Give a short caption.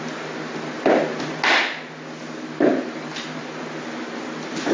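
White rubber mallet knocking on engineered hardwood planks, seating the lock-and-fold joints of a floating floor laid over foam underlayment.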